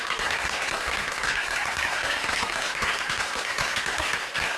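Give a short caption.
Audience applauding steadily, a dense patter of many hands clapping.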